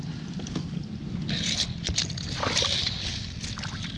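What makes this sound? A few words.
water splashing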